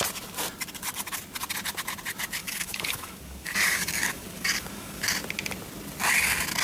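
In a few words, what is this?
marker pen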